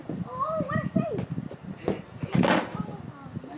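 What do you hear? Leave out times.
Children playing in a backyard.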